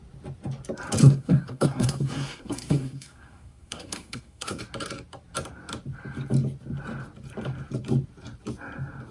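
Irregular small clicks and taps of a screwdriver working the terminal screws of a light switch, with metal and wire knocking against the switch.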